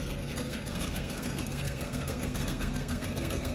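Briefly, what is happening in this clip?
Chevrolet 348 V8 in a 1937 Ford hot rod pickup idling steadily through short open headers while warming up.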